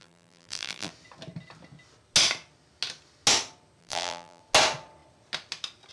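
Hammer blows, metal on metal, on a steel bar braced against the gear set of a 2001 Mazda Tribute transmission. A few lighter knocks come first, then four hard strikes roughly a second apart through the middle, one leaving a short ring, and quicker, lighter knocks near the end.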